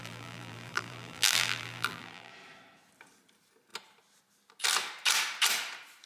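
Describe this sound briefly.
Cordless impact wrench running engine support bracket bolts down in repeated bursts.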